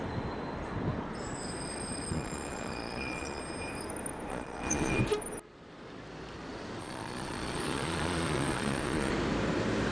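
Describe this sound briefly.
Double-decker buses passing close on a city street, with engine and tyre noise.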